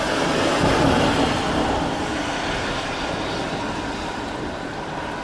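A car passing on a wet road: its tyre hiss swells to a peak a little over half a second in, with two brief knocks at the loudest point, then fades away over the next few seconds. Steady rain hiss lies underneath.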